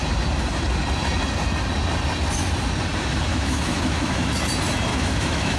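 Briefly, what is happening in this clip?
Freight train cars rolling past close by: a steady, loud rumble of steel wheels on the rails.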